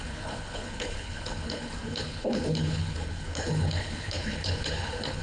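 Irregular sharp clicks and taps, about two a second, echoing around a large sports hall, with a louder knock just past halfway.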